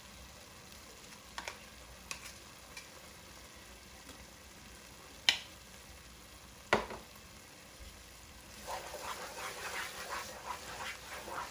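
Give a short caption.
Onion, garlic and berbere frying in a pot with a soft sizzle, with scattered sharp clicks and taps as tomato paste is added.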